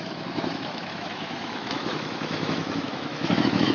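Low-speed engine noise of vehicles pulling away, then a big cruiser motorcycle's engine growing much louder as it rides up close, about three seconds in.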